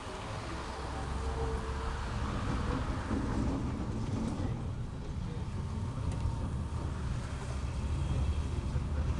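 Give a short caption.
A KTM-19 tram running, heard from inside the car.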